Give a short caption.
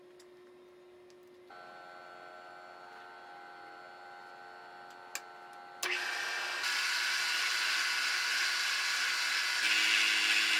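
Tormach CNC mill with a Super Fly fly cutter.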